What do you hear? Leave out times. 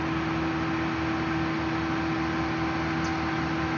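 Air compressor running steadily to inflate rubber ship-launching airbags through a hose, with a constant hum and an even low throb.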